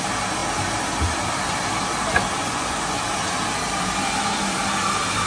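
Steady hiss and hum of a robotic shoe-roughing cell's machinery, with a light knock about two seconds in and a low hum joining near the end as the robot arm moves toward the shoe.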